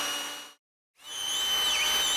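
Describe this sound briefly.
Power drill running steadily and whining, driving a small 3.5 mm drill bit into the back of a machine casting.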